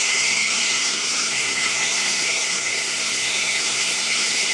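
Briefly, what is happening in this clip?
Horizontal band sawmill running.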